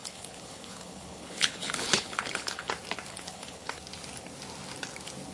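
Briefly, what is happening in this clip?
Plastic zipper bag crinkling in the hands while mashed potato filling is squeezed out through its cut corner.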